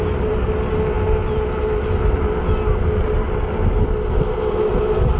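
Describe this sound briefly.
Navee N65 500 W electric scooter riding at a steady speed: a steady motor whine over the rumble of the tyres on the road and wind on the microphone.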